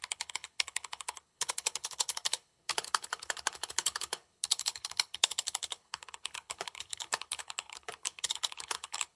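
Typing on a stock Royal Kludge RK84 mechanical keyboard, a 75% board with a thick plastic case and a metal plate. It makes a fast, steady run of key clacks, broken by a few short pauses.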